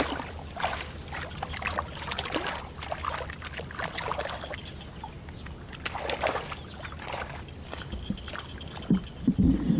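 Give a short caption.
Hands sloshing and splashing in a shallow muddy ditch while groping for fish, with scattered irregular splashes and squelches.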